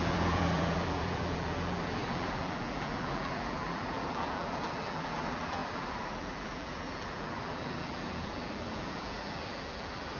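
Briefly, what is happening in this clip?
City street traffic: steady road noise of passing cars and buses.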